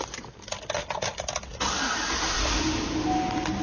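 Key clicks and rattles in the ignition, then the 2008 Hummer H3's 5.3-litre V8 starts about two seconds in and keeps running steadily.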